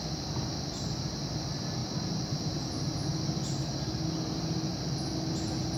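A steady high-pitched chorus of insects over a low, even rumble, with a few short high chirps that slide downward scattered through it.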